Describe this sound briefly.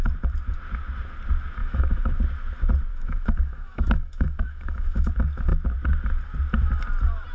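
Downhill mountain bike at speed under a helmet camera: wind buffets the microphone over a constant rattle and clatter of the bike on cobblestones and a wooden ramp.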